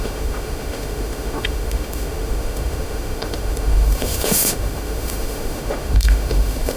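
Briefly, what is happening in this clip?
Chewing and wet mouth sounds of someone eating okra stew with meat and rice, with irregular smacks and clicks.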